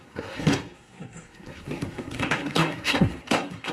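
Plastic front bezel of a Lenovo ThinkCentre A58e desktop being pried off its metal chassis: a run of irregular clicks, creaks and knocks as the retaining clips let go, with a few louder knocks in the last second or so.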